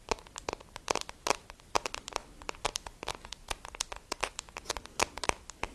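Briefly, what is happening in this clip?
Close-miked ASMR mouth sounds: rapid, irregular wet lip and tongue clicks and smacks with sticky lip gloss on the lips.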